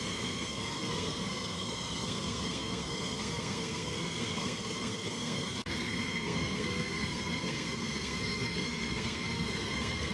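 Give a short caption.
F-15E Strike Eagle jet engines running on the ramp, a steady high whine.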